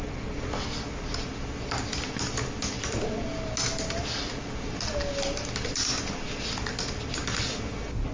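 Fingers typing on a laptop keyboard: quick, irregular key clicks that stop shortly before the end.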